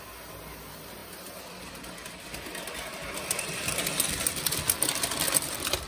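Prewar Lionel O gauge electric steam locomotive running on tinplate track, its motor whirring and wheels clicking. It grows louder as it approaches, then fades out near the end.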